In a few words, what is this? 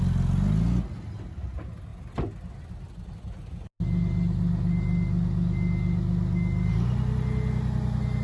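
heavy machinery engine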